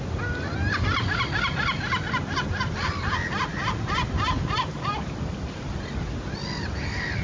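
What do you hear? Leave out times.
Gull calling.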